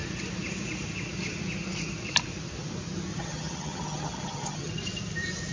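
A steady low motor hum runs throughout. Over it comes a faint, wavering high call in the first half, and a single sharp click about two seconds in.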